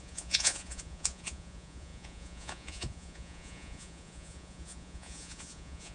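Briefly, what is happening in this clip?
Foil Pokémon TCG booster pack wrapper being torn open and crinkled: a scatter of faint crackles and short rips.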